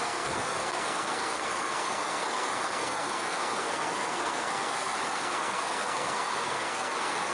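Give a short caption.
Steady rush of flowing river water, an even hiss with no breaks.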